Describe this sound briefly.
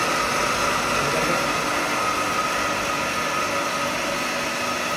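Three-phase electric motor driving a centrifugal water pump through a flexible coupling, running steadily with an even hum and a high whine.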